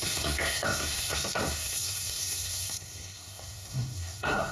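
Chopped garlic sizzling in hot oil in a stainless steel kadhai, with a wooden spatula scraping and clicking against the pan as it is stirred. The sizzle drops quieter about three seconds in, and a few more clicks come near the end.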